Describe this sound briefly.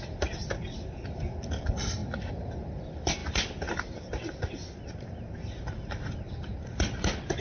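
Boxing gloves smacking against focus mitts in quick one-two pairs.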